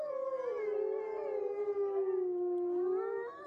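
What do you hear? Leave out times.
Several wolfdogs (wolf–dog hybrids) howling together in a chorus: long, overlapping calls that rise and fall in pitch.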